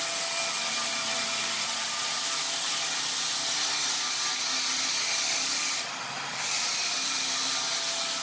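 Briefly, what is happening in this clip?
Lägler Hummel drum floor sander running and sanding a rift-sawn red oak hardwood floor.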